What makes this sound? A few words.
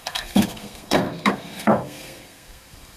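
drill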